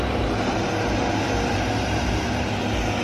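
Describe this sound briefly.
Hitachi hydraulic excavator's diesel engine running steadily as the machine digs soil and swings to load a dump truck.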